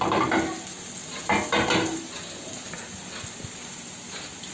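Small pancakes sizzling in oil in a frying pan, with a few short scrapes and knocks of a spatula against the pan, first about half a second in and again around a second and a half to two seconds in.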